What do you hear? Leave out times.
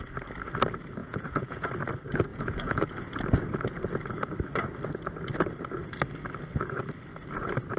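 Mountain bike running fast down a dirt forest trail: tyres rolling and crunching over dirt and leaves, the bike rattling with frequent knocks over bumps, and wind on the microphone.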